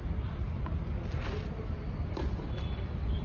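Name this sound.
tennis racket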